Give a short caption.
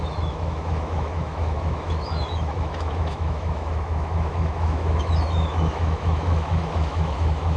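Motorboat engine running at a steady speed with a constant low drone, over the rush of its churning wake and wind. A few faint gull calls come through high above.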